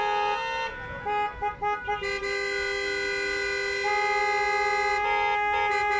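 Several car horns honking together from cars held up in stopped traffic. A few short toots about half a second in give way to long, overlapping blasts held without a break, louder from about three and a half seconds in.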